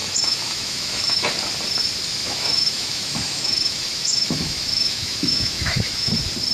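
Insect chirping at dusk: a high, even chirp repeating about twice a second, with a few faint rustles and knocks.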